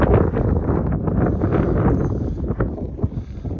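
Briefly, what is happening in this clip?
Wind buffeting the microphone: a loud, low rumble that swells in two strong gusts.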